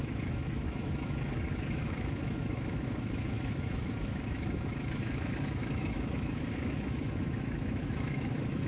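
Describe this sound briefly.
Argo Semeru passenger train running along the track.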